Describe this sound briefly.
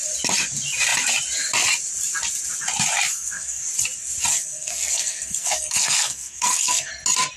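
Stainless steel bowl and spoon clinking and knocking as turmeric-coated fish pieces are handled and stirred.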